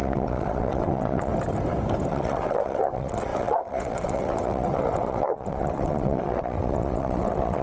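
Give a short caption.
Mountain bike riding fast over a dirt and grass trail: steady rolling noise of the tyres with the rattle of the bike, and wind rushing on the rider-mounted camera's microphone.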